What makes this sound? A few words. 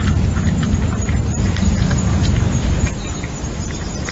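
cat eating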